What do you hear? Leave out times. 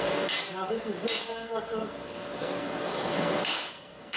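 Blacksmith's hand hammer and striker's sledge hitting hot steel on an anvil.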